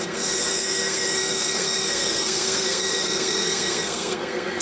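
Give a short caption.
Lathe spinning a cast-resin blank while a hand-held turning tool cuts it, peeling off long ribbons of resin shavings: a steady scraping hiss over the running lathe.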